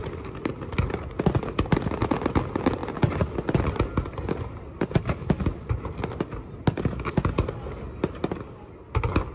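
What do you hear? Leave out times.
Fireworks display in full barrage.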